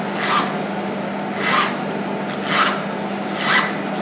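Small steel palette knife scraping oil paint across canvas in four short strokes, about one a second.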